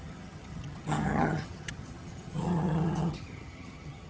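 Coton de Tulear dogs at play growling twice, each growl under a second long: once about a second in and again about two and a half seconds in.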